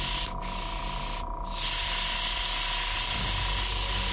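Airbrush hissing as it sprays acrylic paint. The air cuts off briefly twice in the first two seconds, then runs on steadily.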